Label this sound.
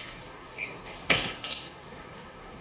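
tools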